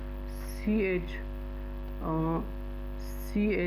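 Steady electrical mains hum from the recording setup, with four short murmured voice sounds about a second apart over it. Faint scratches of a marker writing on a whiteboard can also be heard.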